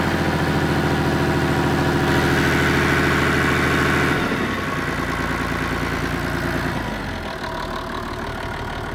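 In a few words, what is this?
diesel engine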